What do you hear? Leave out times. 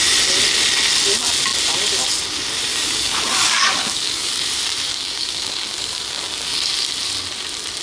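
A knife chopping cucumber on a wooden cutting board in quick strokes.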